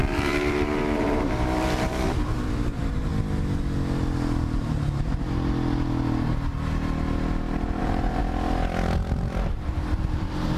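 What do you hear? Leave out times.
Husqvarna 701 Supermoto's single-cylinder engine running on the road, rising in pitch several times as the bike accelerates through the gears, with steadier cruising between.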